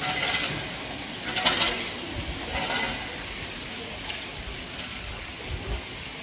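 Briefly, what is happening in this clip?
Steady outdoor background hiss.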